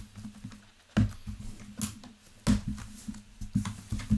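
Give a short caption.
Plastic shrink wrap being torn and crinkled off a sealed cardboard box of trading cards, with scattered clicks, scrapes and knocks of the cardboard being handled.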